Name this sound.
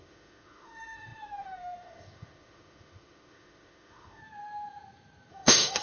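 air rifle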